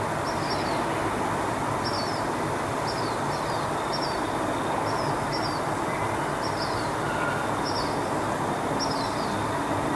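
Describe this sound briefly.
Steady outdoor background of distant traffic rumble.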